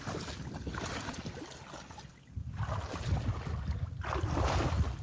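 Wading through shallow water: legs sloshing and splashing in uneven surges, with wind rumbling on the microphone.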